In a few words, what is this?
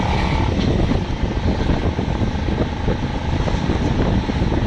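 auto-rickshaw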